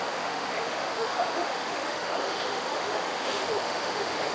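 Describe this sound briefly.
Forest ambience: a steady high insect drone, with a few faint short chirps scattered through it.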